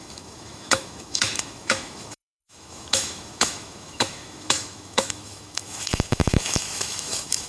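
Hatchet chopping a wooden stake against a stump, sharpening its point. The blows are sharp and come about two a second, with a brief break. A quick clatter of rapid knocks follows near the end.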